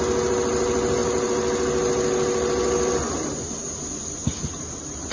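Two-head CNC leather sewing machine running, a steady mechanical whine and clatter. About three seconds in the whine stops and the noise drops to a quieter run, with a few sharp clicks near the end.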